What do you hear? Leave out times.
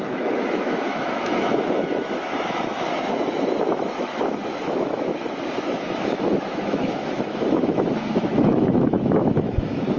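Road train's diesel prime mover pulling a loaded B-double through a turn.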